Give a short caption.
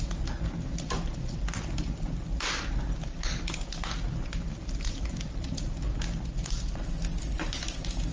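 Wood fire burning in a fireplace, crackling continuously with many small pops and a few louder snaps, over a low steady rumble.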